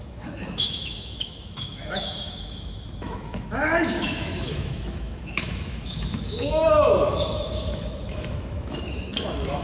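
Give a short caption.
Reverberant sports hall.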